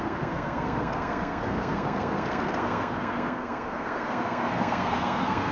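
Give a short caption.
Road traffic on a city street.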